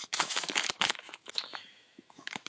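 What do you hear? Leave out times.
Paper tearing and crinkling as an advent calendar door is opened.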